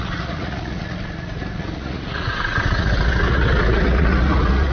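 Motorcycle engine running at low speed, heard from the rider's seat. About two and a half seconds in it grows louder, with a rougher rumble and a hiss added.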